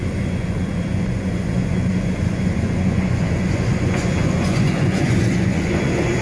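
D18E diesel-electric locomotive running close by with its engine working as it hauls a freight train past. Steady loud low engine hum, with wheels clicking over the rails as the locomotive goes by about four seconds in.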